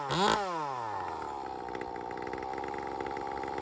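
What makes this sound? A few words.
chainsaw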